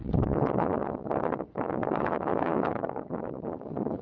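Wind buffeting the camera microphone: a loud, crackling rush of noise with a short lull about one and a half seconds in.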